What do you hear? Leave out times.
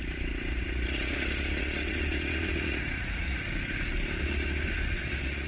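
Pit bike's small single-cylinder engine running under way, its pitch rising and falling as the rider opens and eases the throttle.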